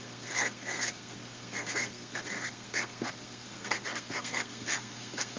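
Felt-tip marker writing on paper: a run of faint, short scratchy strokes as words are written by hand.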